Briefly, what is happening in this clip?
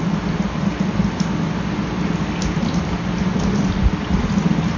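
Water from a handheld shower sprayer running over wet hair and splashing and dripping into a shampoo basin, over a steady low hum.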